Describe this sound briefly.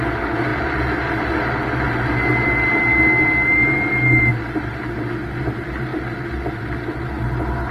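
BMW M2's turbocharged straight-six running under load, heard from inside the cabin, with tyre and road noise from the wet track.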